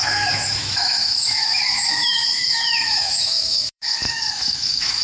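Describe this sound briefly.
Rural outdoor ambience: insects chirring steadily in a high, even drone.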